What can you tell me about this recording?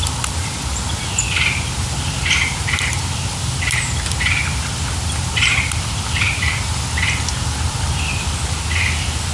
Soundscapes > Nature
Icicle Drips and Morning Birds
A recording of icicles dripping onto leaves, with a background of morning birds. Captured in a city park in Nashville TN. Equipment- Pair omni Clippy EM272 mics. Zoom F3 field recorder.
field-recording, ambient, background-sound